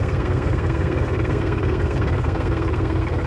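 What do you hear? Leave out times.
Tractor engine running steadily at low speed, heard from inside the cab.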